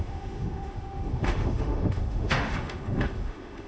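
Wind buffeting the microphone in a low rumble, with two short scraping noises about a second and a half and two and a half seconds in.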